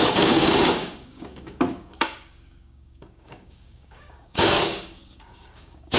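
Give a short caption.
AirCat pneumatic impact wrench hammering in three bursts.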